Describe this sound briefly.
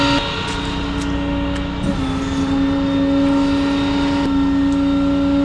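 Rollback tow truck running, with a steady whining hum that shifts slightly in pitch a few times over a low engine rumble.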